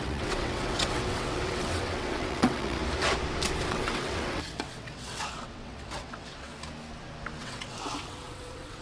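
Wood being worked: scattered knocks and scrapes of timber over a steady low hum, which drops away about four seconds in.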